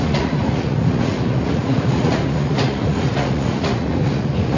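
MTA R62 subway train running past the platform: a steady low rumble from the cars, with the wheels clacking over rail joints about twice a second.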